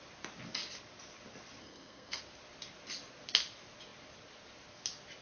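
Plastic screw cap of a 20-year-old Crystal Pepsi bottle being twisted open, giving a scattered series of faint clicks and crackles, about eight in all, as the cap turns and its seal gives.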